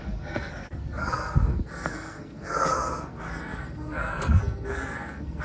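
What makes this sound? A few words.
breathing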